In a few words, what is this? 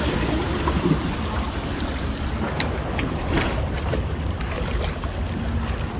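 ocean waves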